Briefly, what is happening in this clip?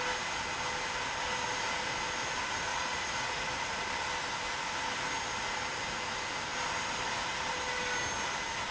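BobsCNC E3 desktop CNC router's spindle motor whining steadily as a V-bit carves stars into wood, with a steady hiss of cutting. The whine dips slightly in pitch every so often as the bit takes load in the cut.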